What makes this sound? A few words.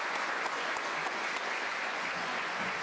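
applause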